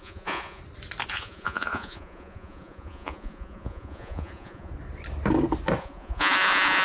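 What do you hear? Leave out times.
Ryobi heat gun switched on with a click.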